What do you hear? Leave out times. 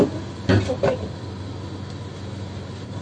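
Kitchenware clanks and knocks against a metal saucepan.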